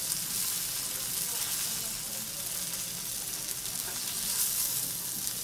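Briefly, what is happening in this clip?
Kobe beef steaks sizzling steadily in their fat on a hot teppanyaki steel griddle.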